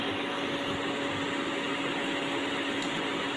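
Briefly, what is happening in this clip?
Steady whirring hiss with a constant low hum, like a kitchen appliance's fan running.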